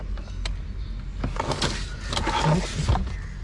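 Handling noises as a USB pen drive is fitted into an adapter on a cable: scattered small clicks and a couple of short rustles, over a steady low hum.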